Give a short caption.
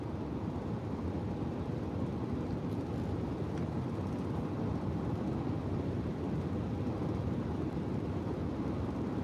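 Steady road and tyre noise of a car cruising at highway speed, heard from inside the cabin: a low, even rumble with no changes.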